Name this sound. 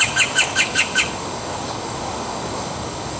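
bird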